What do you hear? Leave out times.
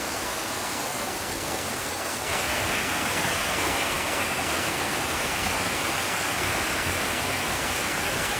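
Water from small waterfalls and a mountain stream rushing steadily.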